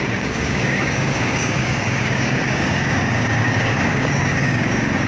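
Street ambience dominated by a steady low hum of motor traffic, with a few faint short high chirps over it.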